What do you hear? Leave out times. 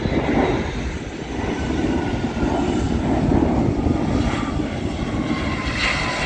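Jet airliner engines heard from the airfield fence as the aircraft takes off and climbs out.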